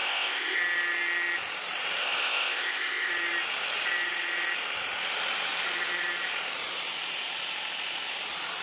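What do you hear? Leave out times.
Electric angle grinder running with a sanding disc worked against a wooden knife handle: a loud, steady whine, with a pitched hum that comes and goes in short spells as the disc presses on the wood.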